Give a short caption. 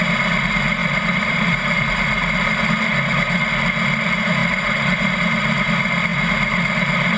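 Harley-Davidson Heritage Softail's air-cooled V-twin engine idling steadily.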